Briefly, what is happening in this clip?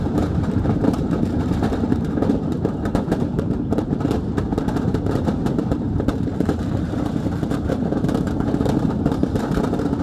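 Stock of firecrackers burning and going off in a fireworks shop fire: a dense, unbroken crackling clatter over a steady rumble.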